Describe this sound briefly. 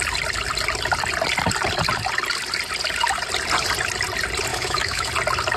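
Shallow, slow-moving creek trickling and babbling over stones and around rocks: a steady, close-up water sound.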